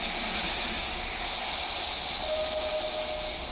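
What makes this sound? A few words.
train air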